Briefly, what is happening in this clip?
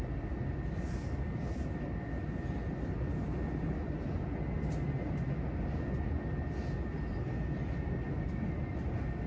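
Chicago 'L' rapid-transit car heard from inside while running: a steady rumble and rattle with scattered clicks of the wheels over the rail joints.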